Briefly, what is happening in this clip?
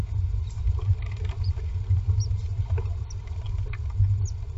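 Great tit moving on its nest of moss and wool inside a wooden nest box: scratchy rustling and small clicks from the nest material, with a few brief high peeps now and then over a steady low hum.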